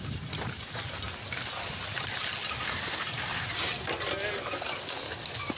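Horse-drawn plough working through stubble: rustling and scraping of soil and straw with scattered clicks, and faint indistinct voices.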